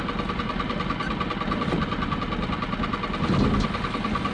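A small boat's motor running steadily, with an even rhythmic ticking, as a lobster pot is hauled up. About three and a half seconds in there is a brief louder burst of noise as the pot comes up to the side of the boat.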